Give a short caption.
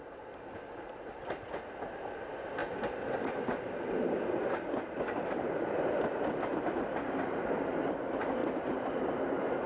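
EN57 electric multiple unit running past: wheels clicking over rail joints.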